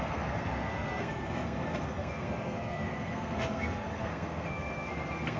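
Hino AK8 bus's turbocharged diesel engine running steadily under way, with tyre and road noise on a wet road, heard from inside the cabin. There is a light click about three and a half seconds in.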